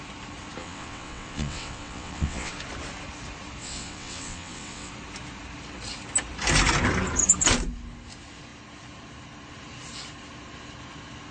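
An engine running steadily with a low hum. A loud rushing noise lasts about a second and a half past the middle, then the sound settles to a quieter hum.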